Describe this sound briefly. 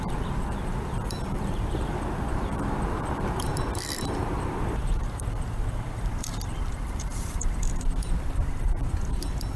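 Fishing rods and gear being handled on a kayak: scattered clicks and clatters.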